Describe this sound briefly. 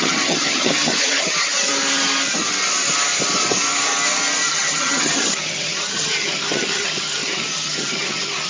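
Electric angle grinder with a sanding disc running against a cured epoxy-resin and wood tabletop: a steady motor whine that wavers in pitch as the disc is pressed and moved, over the rough hiss of abrasive on resin.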